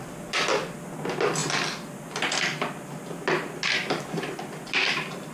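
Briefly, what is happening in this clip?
Irregular sharp clicks and knocks from handling a headlight housing.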